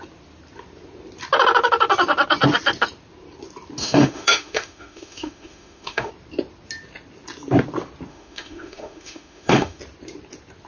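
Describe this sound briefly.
Mukbang eating sounds: a metal fork clinking and scraping on ceramic plates and bowls many times.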